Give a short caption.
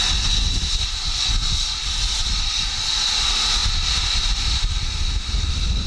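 Steady mechanical roar with a high hiss and a held high tone.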